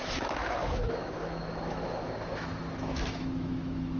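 Skateboard rolling on pavement with several sharp clacks, most of them in the first second, over a steady low hum that sets in about a second in.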